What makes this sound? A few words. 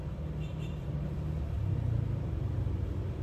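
dog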